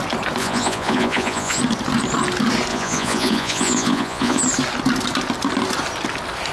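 Several bulldog puppies eating raw minced meat from a stainless steel bowl: busy wet smacking and chewing, with many small clicks of snouts and teeth against the metal.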